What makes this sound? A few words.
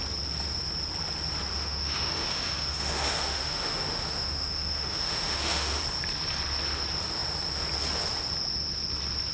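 waves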